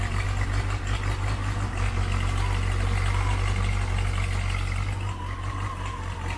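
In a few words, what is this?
backhoe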